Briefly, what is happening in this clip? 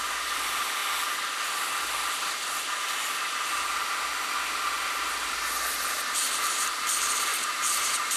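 Belt grinder running as an aluminium weld buildup on a brake lever is ground against the belt: a steady hiss with a held tone.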